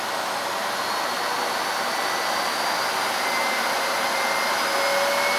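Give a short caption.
Hoover Sensory TS2165 2200-watt bagged cylinder vacuum cleaner running as its power dial is turned from the lowest setting up to full: the motor's whine climbs steadily in pitch and the sound grows louder, with no high-pitched scream.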